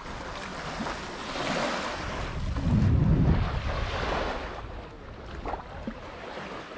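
Wind buffeting the microphone over small waves washing onto a sandy beach, with a strong gust about two and a half seconds in.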